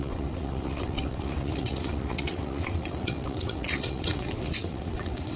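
Crispy fried chicken wings being handled and pulled apart, the breading crackling in scattered small clicks that grow busier in the second half, over a steady low background rumble.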